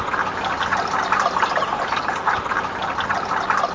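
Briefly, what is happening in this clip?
Small solar cascade garden fountain: water trickling and splashing steadily from a tipped bucket into a tree-stump basin and on down into water-filled buckets.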